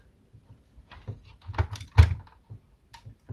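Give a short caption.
Light clicks and taps from a 1:18 diecast model car's rear engine cover being opened by hand, as the hinged panel and body parts knock together. There are about half a dozen clicks.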